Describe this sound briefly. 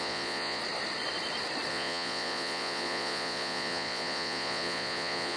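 Crickets chirping in a steady chorus.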